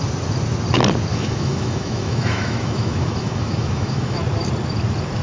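Hands kneading slime in a plastic tub, with one sharp knock about a second in, over a faint, evenly repeating high-pitched chirping.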